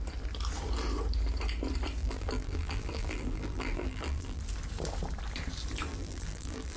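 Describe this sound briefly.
Close-miked eating sounds: Cheetos-crusted fried chicken pulled apart by hand and chewed, with crunching, wet mouth sounds and many irregular crackles and clicks.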